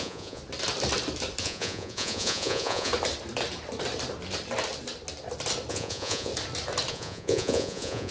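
Korean Jindo puppies and an adult dog play-wrestling: a busy clatter of claws scrabbling and skittering on a wooden floor, with a few brief puppy vocal sounds mixed in.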